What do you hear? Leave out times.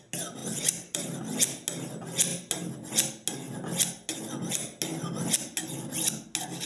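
Steel kitchen knife blade scraped rapidly back and forth across the rough unglazed foot ring of an upturned ceramic bowl, sharpening the edge as on a whetstone.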